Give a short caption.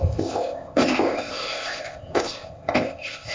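Silicone spatula stirring ragi flour into hot water in a stainless-steel bowl.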